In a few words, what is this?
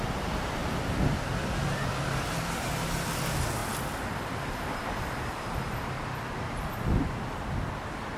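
traffic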